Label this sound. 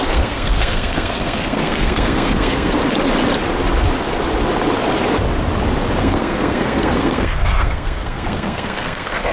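deep frying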